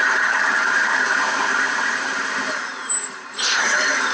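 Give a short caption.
DataVac electric computer-duster blower running, a steady rush of air with a thin motor whine as it blows a jet upward.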